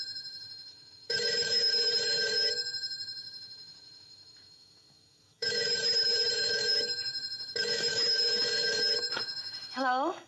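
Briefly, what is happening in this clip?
Telephone bell ringing on a rotary desk telephone.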